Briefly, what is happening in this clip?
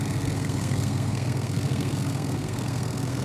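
Rolls-Royce Merlin V-12 engines of Spitfire fighters running at low power as the aircraft taxi.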